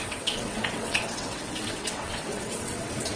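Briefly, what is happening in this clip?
Puris deep-frying in hot oil in a kadhai: steady sizzling with constant fine crackling and popping.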